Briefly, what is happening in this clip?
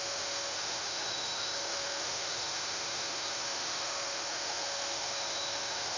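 Handheld electric paint spray gun running continuously: a steady motor drone with one held whine over an airy hiss.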